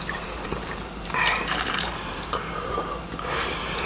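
Bourbon glugging and sloshing in a glass bottle as it is swigged straight from the neck, with gulps and swallowing in a few short stretches.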